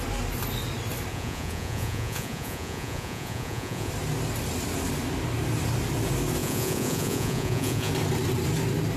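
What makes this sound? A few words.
hum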